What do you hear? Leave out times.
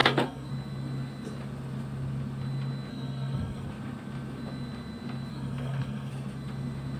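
A boat's engine running with a steady low drone.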